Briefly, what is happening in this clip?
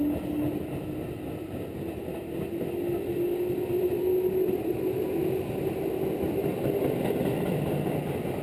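Tobu 8000 series electric train accelerating away from the platform.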